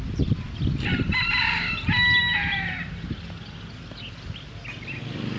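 A rooster crowing once, about half a second in, for about two seconds, over a low outdoor rumble.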